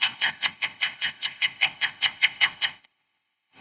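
Steady clock-like ticking, about five sharp ticks a second, stopping about three seconds in.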